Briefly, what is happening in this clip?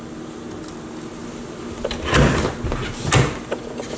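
Wooden cabinet doors and drawers being opened and shut by hand: a string of knocks and clunks, about ten in all.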